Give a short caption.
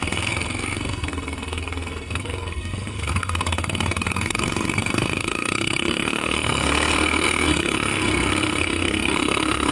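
Vintage 500 cc motocross motorcycle engine heard from on board at race pace, revving up and down through the turns.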